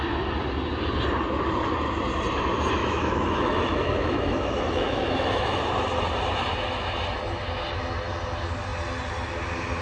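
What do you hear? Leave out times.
Ryanair Boeing 737 jetliner on approach and landing, its jet engines' rushing noise and whine growing louder as it comes close.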